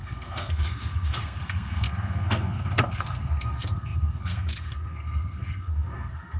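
A low, uneven engine rumble runs throughout, with sharp, irregular metallic clicks and taps scattered through it from hands and tools working on the exposed rocker arms of the Canter diesel engine.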